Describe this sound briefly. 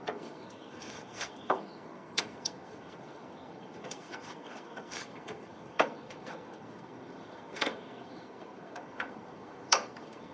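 Scattered knocks, taps and clunks of sheet-metal car body parts being handled, a few of them ringing briefly.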